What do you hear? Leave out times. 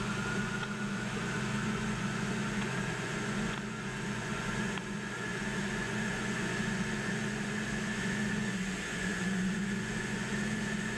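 Ultralight trike's pusher-propeller engine running at low throttle while it rolls over grass.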